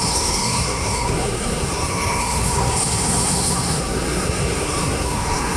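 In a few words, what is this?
hair clipper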